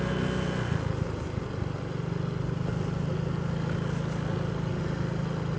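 Small motorcycle engine running steadily while the bike is ridden along, its note briefly dipping and breaking up about half a second in before it settles back to an even run.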